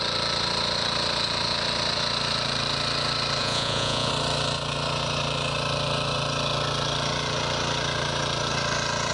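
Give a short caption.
Single-cylinder engine of a walk-behind power weeder running steadily under load while its rotary tines churn through the soil between crop rows.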